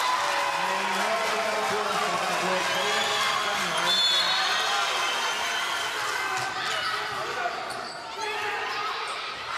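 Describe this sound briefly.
Indoor handball game sounds in a reverberant sports hall: the ball bouncing on the hall floor, overlapping shouting from players and spectators, and a few short high-pitched tones.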